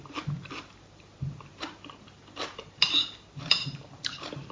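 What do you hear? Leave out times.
Close-up eating sounds: wet chewing and lip smacks, with a metal spoon clicking and clinking against a ceramic bowl several times at irregular moments.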